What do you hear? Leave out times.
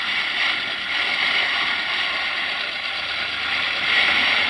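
Steel snow-plow blade on a SAME Taurus 60 DT tractor scraping along the road and pushing snow, a steady hissing scrape.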